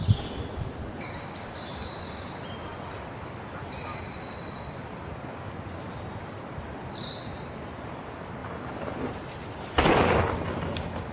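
Small birds chirp over a steady outdoor hiss. About nine and a half seconds in, a Vitus Escarpe mountain bike flies low over the microphone in a jump, and a sudden rush of tyre and air noise fades away within about a second.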